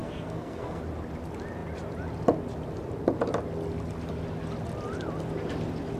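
Steady low engine drone of a boat running at idle over wind and water noise, with a sharp knock about two seconds in and a short cluster of knocks about a second later.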